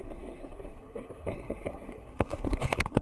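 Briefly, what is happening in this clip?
Yeti mountain bike ridden down a rocky, gravelly trail, heard from a chest-mounted camera: a continuous rumble of tyres on rock and gravel with the bike rattling.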